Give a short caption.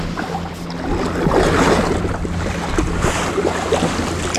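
Wind buffeting the microphone over small waves lapping against shore rocks, with a few faint light clicks.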